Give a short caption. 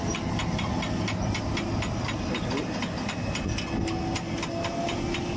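Fishing boat's engine running steadily under rushing wind and sea-water noise, with a humming engine tone that swells and fades several times.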